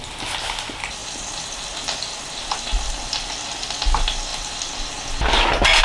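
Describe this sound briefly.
Knife and fork clinking and scraping on a plate while eating at a table, as scattered sharp clicks over a faint hiss.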